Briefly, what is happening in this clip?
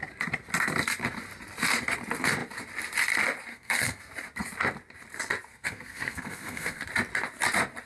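A cardboard toy box being handled and opened by hand: irregular rustling and scraping of cardboard and packaging, with scattered sharp clicks.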